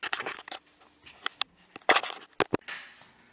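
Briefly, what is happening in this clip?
Handling noise from a handheld camera being moved about: irregular clicks, knocks and rustling against the microphone.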